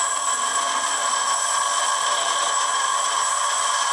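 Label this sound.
bench grinder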